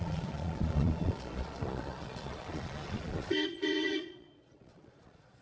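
Motorcycle running through street traffic, then a vehicle horn honks twice in quick short blasts about three and a half seconds in. After the honks the sound turns much quieter, leaving a faint hiss.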